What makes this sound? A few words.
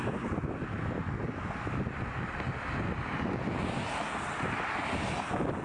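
jet aircraft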